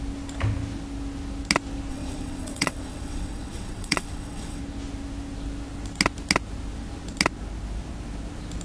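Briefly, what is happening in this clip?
Computer mouse clicking.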